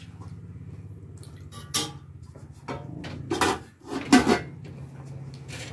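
Several sharp clinks and knocks of dishes and a metal tray being handled, the loudest a little past the middle, over a steady low hum.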